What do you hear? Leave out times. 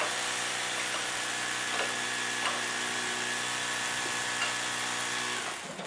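Concrete mixer running steadily, a loud mechanical hum with a slight wavering pitch and a few brief dips.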